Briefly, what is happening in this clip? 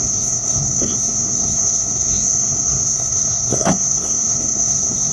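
Steady, high-pitched chorus of insects, with a few faint, scattered clicks and knocks.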